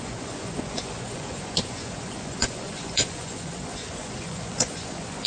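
A miniature metal fork clinking against a tiny china plate: six short, light clicks, three from about one and a half to three seconds in and three more in the last two seconds.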